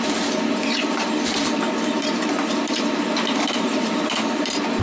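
A metal spoon stirring chicken and chickpeas in an aluminium pan, sped up: a rapid run of clinks and scrapes against the pan over a sizzling haze.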